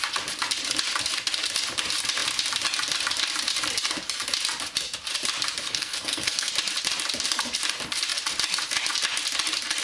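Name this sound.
dog claws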